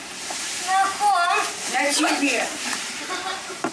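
A woman's voice speaking in short phrases with pauses, and a single sharp click near the end.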